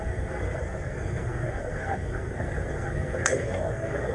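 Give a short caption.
Swimming-pool ambience heard from underwater: a steady low rumble with faint crackling.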